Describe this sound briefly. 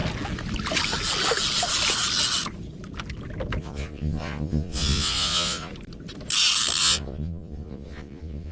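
A conventional fishing reel being cranked in short spells to gain line on a hooked fish, its gears whirring in several separate bursts, over a steady rumble of wind and water on the microphone.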